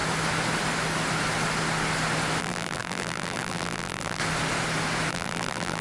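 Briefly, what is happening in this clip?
Heavy rain pouring down steadily on pavement and standing water.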